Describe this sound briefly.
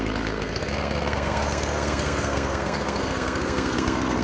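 Partner 405 two-stroke chainsaw running at full throttle through a log.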